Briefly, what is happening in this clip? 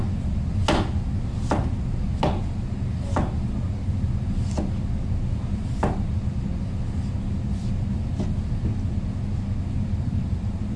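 Large kitchen knife cutting through raw squash and knocking on the cutting board.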